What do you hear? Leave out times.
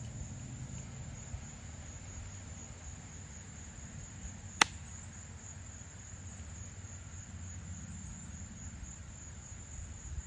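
Insects, crickets or similar, trilling in a steady high chorus over a low rumble.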